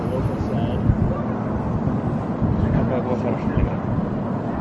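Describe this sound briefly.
Outdoor ambience of people's voices in the background over a steady low rumble.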